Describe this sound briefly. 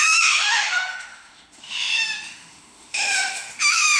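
Parrots calling.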